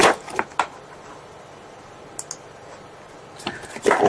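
Cardboard toy box being handled and opened: a sharp knock near the start and a couple of lighter taps, a quiet stretch, then rattling and rustling of the box near the end.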